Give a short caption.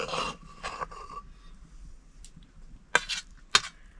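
Metal cooking pots and utensils clinking, knocking and scraping at irregular intervals while food is cooked.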